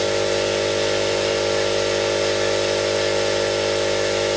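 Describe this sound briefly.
Air compressor running steadily, an unchanging mechanical hum with no pauses.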